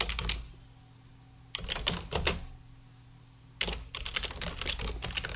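Typing on a computer keyboard in three quick bursts of keystrokes with short pauses between, the last burst ending in one louder keystroke.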